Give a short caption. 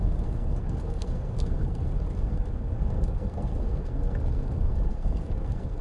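Car interior road noise at dual-carriageway speed on a wet road: a steady low rumble of tyres and engine heard from inside the cabin.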